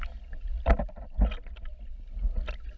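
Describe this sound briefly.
Sea water sloshing and splashing against a GoPro's waterproof housing as it moves at and under the surface of shallow water, heard muffled through the case over a steady low rumble. Scattered knocks on the case.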